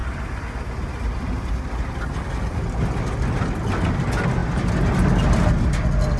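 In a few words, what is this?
truck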